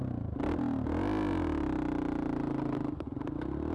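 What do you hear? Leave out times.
Trail bike engine revving up and down over and over as the bike is ridden along a rough trail.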